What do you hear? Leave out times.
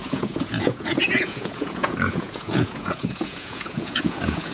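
Several pigs grunting and calling at a feed trough as whey is poured in for them.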